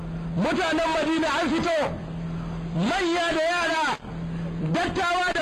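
A man's voice preaching in three phrases. A steady low hum is heard in the pauses between the phrases.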